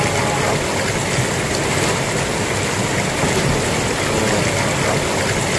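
Steady rush of a rocky mountain stream, white water pouring over and between boulders.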